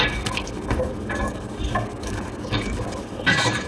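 Plastic whisk stirring diced onion and melting butter in a nonstick pot: light, irregular taps and scrapes against the pot, several over a few seconds.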